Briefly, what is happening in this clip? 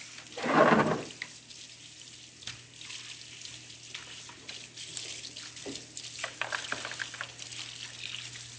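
Kitchen tap running into a sink during washing-up, with repeated clatter of dishes and plastic containers being handled.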